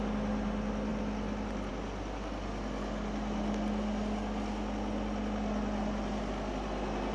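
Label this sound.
skid steer engine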